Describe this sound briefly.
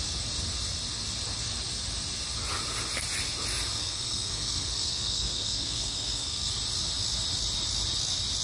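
Steady high-pitched chorus of insects singing.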